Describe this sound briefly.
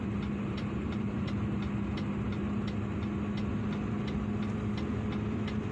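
Steady engine and road drone of a heavy vehicle heard from inside its cab while driving.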